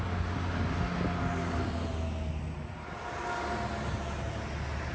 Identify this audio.
Sound effects > Vehicles
Sun Dec 21 2025 (20)
Truck passing by in highway
truck, road, highway